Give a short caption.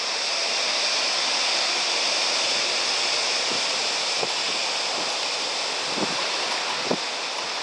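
Boeing 757 turbofans, Rolls-Royce RB211s, running at taxi power as the jet rolls past: a steady rush of engine noise topped by high-pitched whines.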